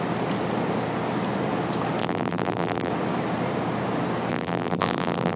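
A steady rushing background noise, with a few faint clicks and splashes from young mallards dabbling with their bills in shallow water at the pond's edge.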